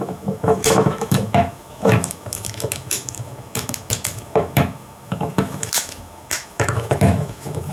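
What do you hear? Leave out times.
Plastic K'nex rods and connectors being pressed and snapped together and handled.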